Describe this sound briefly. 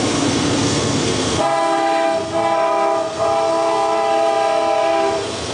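Norfolk Southern intermodal freight train passing close by: the diesel locomotives' engines running and the cars' steel wheels clattering on the rails as double-stack container cars roll past.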